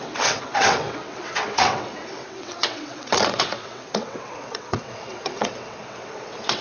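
Irregular knocks and clanks, about a dozen spread over several seconds, from fire-engine equipment being handled and stowed at the truck's compartments.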